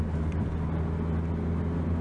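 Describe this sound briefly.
Alfa Romeo Giulietta 1.6 JTDm2 four-cylinder turbodiesel with its electric exhaust bypass valve open, heard from inside the cabin while driving. The engine note climbs as the car accelerates and drops at each of several gear changes, with steadier cruising stretches in between.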